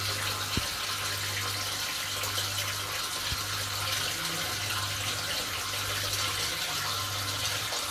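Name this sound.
aquarium pump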